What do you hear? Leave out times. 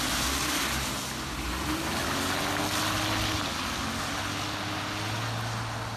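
Road traffic: a vehicle passing by, engine and tyre hiss swelling.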